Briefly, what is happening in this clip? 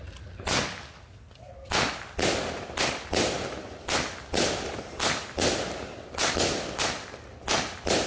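A 20-shot 'Poke the Bear' consumer firework cake firing.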